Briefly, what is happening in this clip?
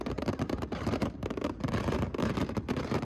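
Large aerial fireworks display: a dense, continuous barrage of bangs and crackling shells with hardly a gap between them.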